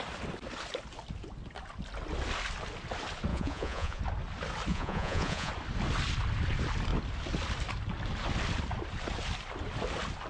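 Footsteps wading through shallow swamp water and mud, a splash with each stride. Wind buffets the microphone throughout, heaviest from about three and a half seconds in until near the end.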